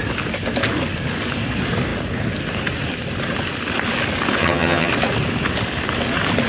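Mountain bike descending a loose, rocky trail: tyres crunching over stones, with frequent sharp clicks and knocks as the bike rattles over the rocks.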